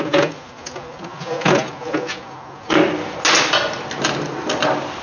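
Scattered clicks and knocks of wire connectors and tools being handled in a stripped microwave oven's sheet-metal chassis, the loudest about three seconds in.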